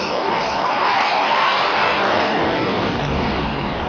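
Fighter jet passing low, a loud, steady rush of jet noise. Its pitch swells and bends around one and a half seconds in, and a deep rumble builds near the end.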